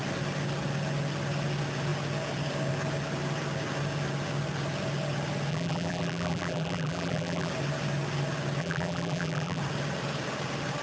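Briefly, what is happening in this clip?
Carpet-washing factory machinery running steadily: a constant low hum with fainter higher tones above it.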